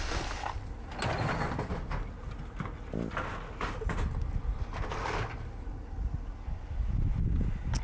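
Pens, markers and plastic bags clattering and crinkling as a hand rummages through a metal file-cabinet drawer, with the drawer sliding on its runners. A louder low bump comes near the end.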